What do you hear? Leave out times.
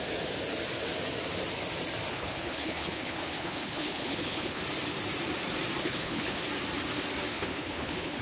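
Waterfall pouring over rock ledges and splashing into a shallow pool: a steady, loud rush of water.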